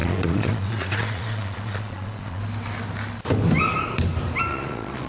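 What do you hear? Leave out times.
Skateboard wheels rolling on pavement with a steady low rumble, broken by sharp clacks and knocks as the board is popped, hits a wedge kicker ramp and lands.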